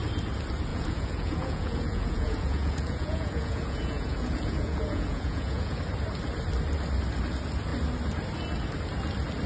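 Heavy rain pouring down onto a waterlogged street: a steady, even hiss with a low rumble underneath.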